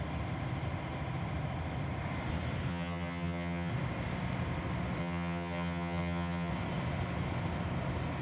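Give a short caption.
John Deere 9870 STS combine's diesel engine running loud and steady as the machine moves around the yard.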